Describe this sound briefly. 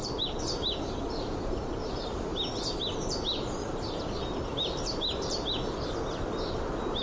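Small birds chirping and twittering in many short, quick calls throughout, over a faint steady background hiss.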